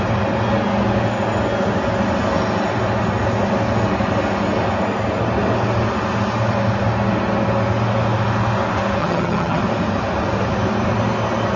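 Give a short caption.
Laminated-glass line machinery running steadily: a roller conveyor carrying glass into the heating oven and nip-roll press, a continuous rolling hum with steady tones.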